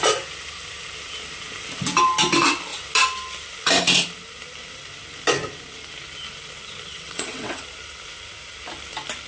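Ivy gourd (kundru) frying under a steel lid in a steel kadai, a steady low sizzle. Over it, a scattering of sharp metal clanks from the lid, spatula and pots, one ringing briefly about two seconds in.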